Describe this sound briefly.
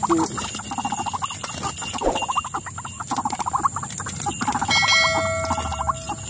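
White-breasted waterhen calling: harsh, rapidly pulsed croaking calls repeated again and again, over a steady high-pitched whine.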